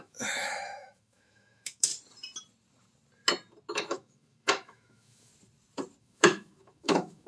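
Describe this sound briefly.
Hand tools working the upper mounting bolt of a new rear shock absorber on a Triumph Spitfire.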